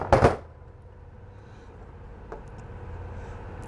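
Metal wire cutters set down on a workbench with a brief clatter about half a second in, then a steady low background hum with a couple of faint clicks.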